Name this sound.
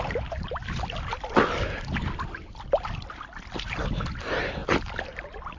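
water splashing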